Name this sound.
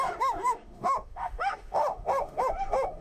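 dog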